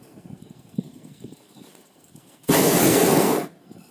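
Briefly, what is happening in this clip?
Hot-air balloon's propane burner firing in two blasts.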